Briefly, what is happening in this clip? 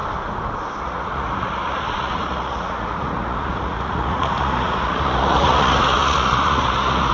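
Wind rushing over a moving camera's microphone, mixed with road traffic noise.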